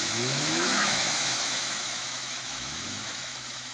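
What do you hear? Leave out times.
Jeep Wrangler Unlimited's engine revving up and falling back again and again as it drives through deep mud. Mud and water are splashing around the spinning tyres.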